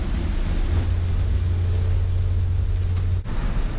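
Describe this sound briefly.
Mazda Miata's four-cylinder engine droning with tyre and road noise on a wet road, heard from inside the small open-top car's cabin.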